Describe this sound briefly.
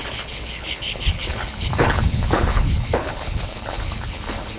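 Cicadas singing in a steady, finely pulsing high chorus, over footsteps on a dirt and gravel path.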